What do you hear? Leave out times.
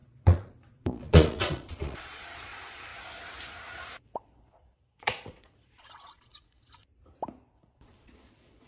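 Rubber and silicone grooming brushes scrubbing a wet dog's coat in a bathtub, with water dripping and plopping.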